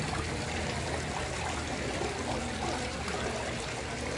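Water falling steadily from an indoor decorative water-wall fountain, a continuous trickling splash.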